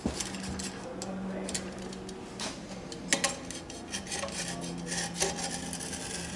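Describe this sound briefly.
A utility knife trimming grip tape along the edge of a metal scooter deck: scattered light clicks and scrapes of the blade and tape.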